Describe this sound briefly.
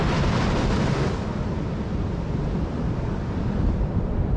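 Ocean surf breaking on a sandy beach.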